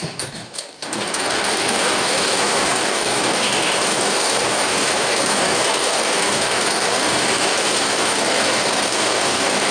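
Multi-head computerised embroidery machine: a few sharp clicks, then about half a second in it comes up to full running and stitches on with a loud, steady mechanical din.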